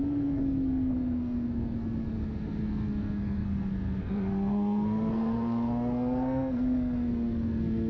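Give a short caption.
Motorcycle engine heard from on the bike at track speed, its note climbing and falling as the rider works the throttle through the corners.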